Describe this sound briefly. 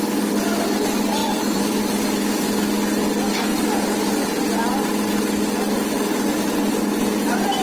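A steady mechanical hum with a hiss over it, holding level throughout, with faint voices in the background now and then.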